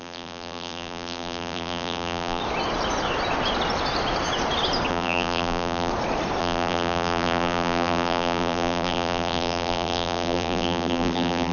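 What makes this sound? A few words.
ambience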